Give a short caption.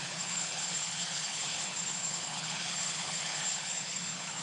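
Sikorsky Sea King helicopter's twin turbine engines running on the ground with the rotor turning, a steady roar under a high, constant whine.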